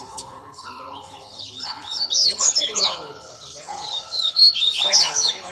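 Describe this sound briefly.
Several caged double-collared seedeaters (coleiros) singing against one another, their quick, overlapping chirping phrases continuing throughout.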